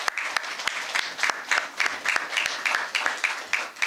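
Applause from a small audience, many hands clapping, dying away near the end.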